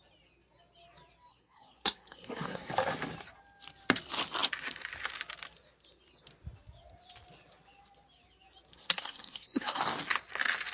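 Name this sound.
soil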